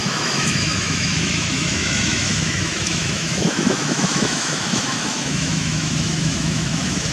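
Steady road-traffic noise from motorbikes and other vehicles running. An engine hum stands out near the end.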